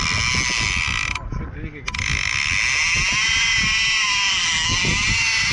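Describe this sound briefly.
Wind buffeting the microphone over a running boat.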